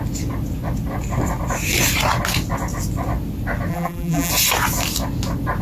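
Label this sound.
trading cards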